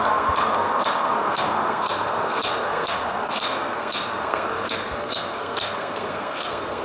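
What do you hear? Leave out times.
Kitchen scissors snipping squash blossoms into small pieces.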